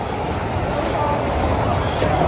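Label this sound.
car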